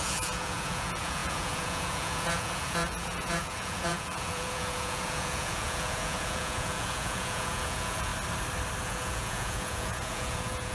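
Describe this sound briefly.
Steady highway traffic noise from semi trucks rolling alongside, heard from inside a moving car: a low drone of tyres and engines.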